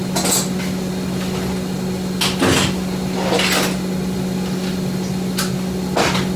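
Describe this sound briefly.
A handful of short knocks and clatters, like tools and objects being moved about while someone rummages for tools.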